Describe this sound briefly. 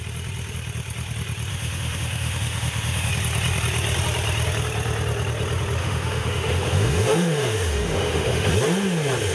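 Suzuki Bandit 1200S's oil-cooled inline-four engine idling steadily.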